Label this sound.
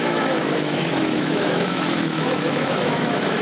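motorcycle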